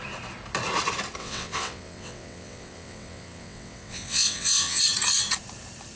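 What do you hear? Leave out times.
Wooden spoon stirring and scraping a thick mixture in a stainless steel saucepan, in spells of quick strokes with pauses between them, and a few sharp clinks of a metal spoon against the pan.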